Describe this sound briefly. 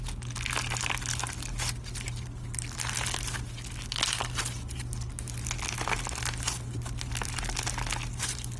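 Clear slime packed with polymer-clay dragon-fruit slices being squeezed and kneaded by hand.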